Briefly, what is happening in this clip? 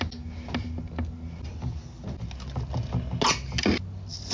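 Skincare bottles and caps being handled.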